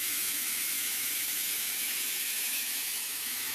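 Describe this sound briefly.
FDY yarn spinning and drawing machine running.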